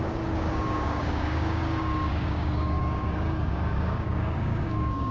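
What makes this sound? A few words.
engine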